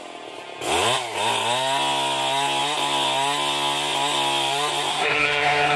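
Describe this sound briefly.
Two-stroke chainsaws cutting into the trunk of a merbau tree, held at full throttle under load and dropping off and revving back up several times.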